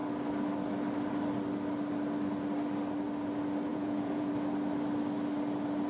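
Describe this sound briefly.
Fiber-opening and pillow-filling machinery running steadily, a constant mechanical hum with one strong steady tone.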